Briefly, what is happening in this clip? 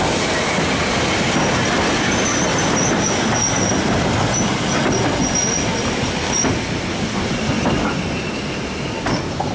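Small industrial tank steam locomotive and its train passing close by. A hiss of steam grows louder as it approaches.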